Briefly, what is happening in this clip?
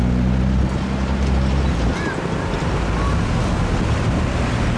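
Street traffic with a motor vehicle's engine running close by.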